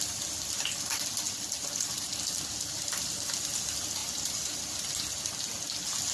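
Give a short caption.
Battered chicken pieces shallow-frying in hot oil.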